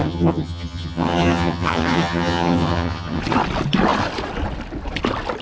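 Water lapping and sloshing against the hull of a small drifting dinghy, with a few short knocks.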